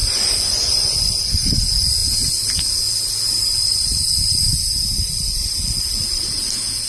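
Night insects singing: one steady, unbroken high-pitched trill, with an uneven low rumble on the microphone underneath.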